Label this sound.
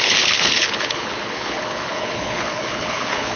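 vacuum cleaner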